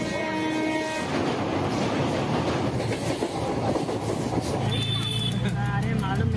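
A passenger train running at speed, heard from inside the carriage at an open window: a steady rumble and rattle of wheels on the track. A horn sounds for just over a second near the start. The noise stops abruptly shortly before the end.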